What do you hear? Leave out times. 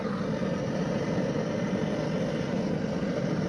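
Handheld gas torch flame burning with a steady rushing noise while heating a radiator seam for soldering; the sound shifts abruptly several times.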